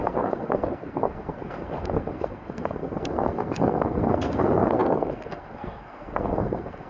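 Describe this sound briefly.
Indistinct voices talking, with a scatter of sharp clicks throughout.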